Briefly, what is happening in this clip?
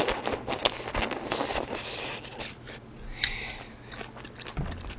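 Close-miked eating: broth sipped from a ladle and udon noodles chewed.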